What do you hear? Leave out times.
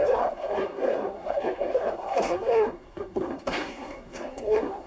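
A spoon stirring thick gravy in an aluminium pot, with irregular scraping strokes and a few light knocks against the pot. This is the flour slurry being stirred in to thicken the nihari.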